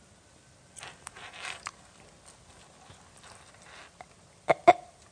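Small clicks and rustles of metal charms and beads being handled while a charm is fitted onto a charm bracelet, with two sharper clicks near the end.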